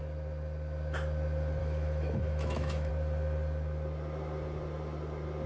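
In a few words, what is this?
wire brush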